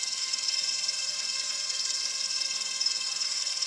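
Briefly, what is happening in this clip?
Cordless drill spinning the hydrostatic drive unit of a Honda HRX537 mower to circulate fresh oil through its pump during a flush fill.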